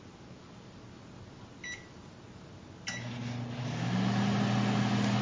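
GE over-the-range microwave oven: two short keypad beeps about one and a half and three seconds in. The oven then starts up on a defrost setting, a steady low hum that builds up over about a second.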